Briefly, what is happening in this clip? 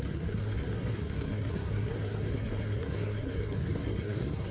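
Farmall Super C tractor engine running as it is driven.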